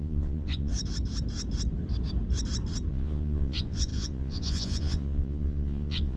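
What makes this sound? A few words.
swallow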